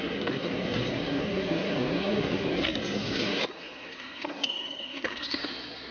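Tennis rally: sharp ball strikes off rackets, with short high squeaks of shoes on the hard court. Under them runs a steady background hum that cuts off suddenly about three and a half seconds in.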